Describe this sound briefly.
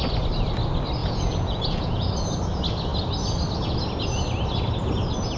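Many small birds chirping and twittering continuously, over a steady low rumble.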